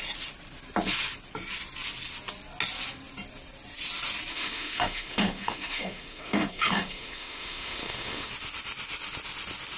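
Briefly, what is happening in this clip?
A cricket chirping in a steady, pulsing high trill. A few sharp knocks and scrapes of a wooden spatula against a nonstick frying pan sound while a naan is turned over.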